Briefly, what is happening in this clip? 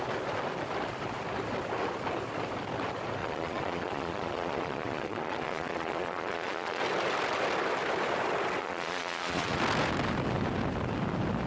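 Motorcycle riding at road speed: engine running under a steady rush of wind over the microphone.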